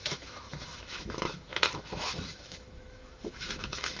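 Pages of a large picture book being turned and handled: soft paper rustles and flicks, with a sharper flick about two seconds in.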